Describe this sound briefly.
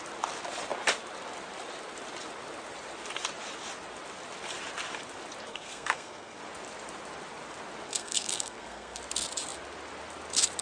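Steady rain with handwriting on paper.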